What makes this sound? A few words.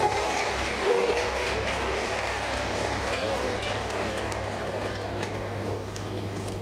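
applause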